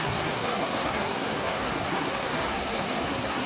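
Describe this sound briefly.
Heavy rain pouring steadily.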